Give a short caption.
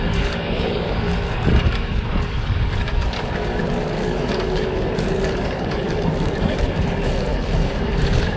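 Bicycle riding noise picked up by a handlebar-mounted GoPro: a steady rumble of wind and tyres on the road, with a run of small clicks and rattles from the bike over the paving.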